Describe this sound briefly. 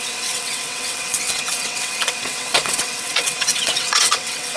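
Servo and stepper motors of a small desktop robot arm and its linear rail, whining faintly with several steady tones as the arm moves.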